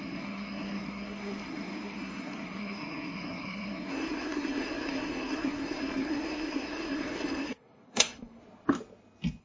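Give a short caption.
Electric kitchen mixer running steadily as it beats egg into choux pastry dough, its hum shifting in pitch a few times.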